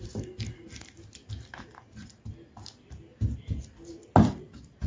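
A spoon scraping and pressing sticky caramelized peanut mixture against a greased metal tray, spreading it thin before it hardens: faint, irregular scrapes and clicks, with a louder knock about four seconds in.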